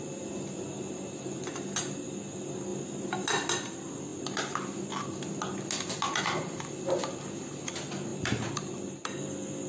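Metal spoon scraping and clinking against a ceramic mug as thick palm pulp is scooped out into a bowl. A string of irregular clinks, the loudest about three seconds in.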